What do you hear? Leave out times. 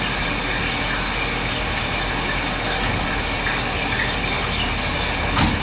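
Steady low hum and hiss of room noise.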